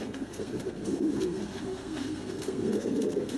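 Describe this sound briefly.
Norwich cropper pigeon, crop puffed up, cooing over and over in low rolling phrases.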